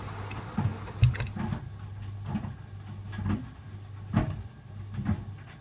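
Beko front-loading washing machine on a rinse: the drum turns with a steady low motor hum while the wet load and rinse water slosh and thud against the drum every half second to a second. A hiss of splashing water dies down about one and a half seconds in.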